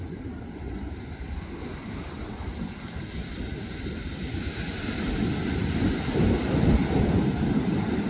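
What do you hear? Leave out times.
Ocean surf on a sandy beach: a steady rumble and wash of waves, with wind buffeting the microphone.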